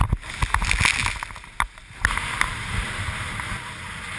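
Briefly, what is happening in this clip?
Wind rumbling on the camera microphone over the rush and hiss of water spraying off a windsurf board planing fast through chop.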